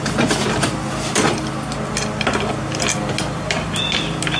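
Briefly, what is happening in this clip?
Metal bimini-top frame poles being snapped into their holders on the boat's gunwale.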